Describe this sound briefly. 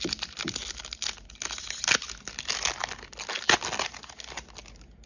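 Foil wrapper of a Pokémon booster pack crinkling and being torn open by hand.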